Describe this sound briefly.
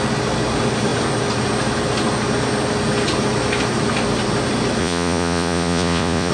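Steady hum and hiss of running machinery, with a few faint light clicks.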